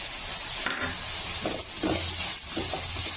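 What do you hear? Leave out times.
Vegetables sizzling in hot oil in a nonstick pan: grated carrot, capsicum and onion frying with a steady hiss.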